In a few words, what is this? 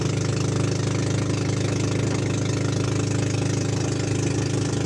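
boat engine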